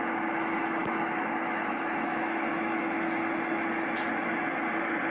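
Receiver static from a Galaxy DX2527 CB radio's speaker with no station talking: a steady hiss with a steady low tone running through it. One sharp click about a second in.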